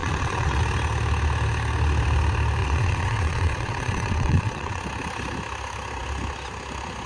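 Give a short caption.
Swaraj 744 FE tractor's three-cylinder diesel engine running steadily while working a field with a disc harrow.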